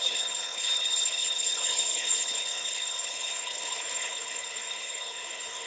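Sound-therapy wind noise: a steady high-pitched hiss with almost no low rumble, carrying several sustained high ringing tones. A brighter, higher ringing tone comes in shortly after the start.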